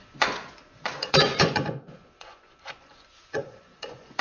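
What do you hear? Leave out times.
Stiff leather boot uppers being handled, flexed and set down on a workbench: rustling and scattered knocks and thunks.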